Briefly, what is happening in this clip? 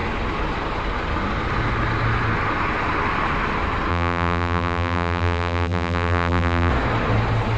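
Bus terminal ambience: a steady wash of bus and traffic engine noise.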